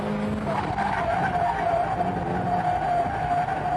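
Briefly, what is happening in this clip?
A car's tyres squealing as it slides sideways through mountain-road bends in a drift, over the engine running hard.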